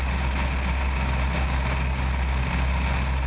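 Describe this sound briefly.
Light aircraft's engine and propeller droning steadily in flight, heard from a camera mounted outside under the fuselage.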